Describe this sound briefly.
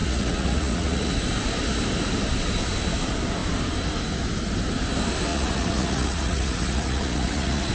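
Steady jet aircraft noise on an airport apron: a continuous rumble with a thin, high, steady whine over it.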